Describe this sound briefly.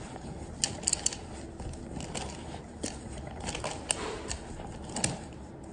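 Terry towel rubbing and scraping against a glass vase full of seashells, handled with gloved hands.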